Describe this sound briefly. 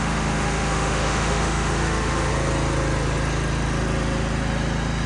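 Small engine of a Chinese-made stand-on mini track loader running steadily at constant speed as the machine moves.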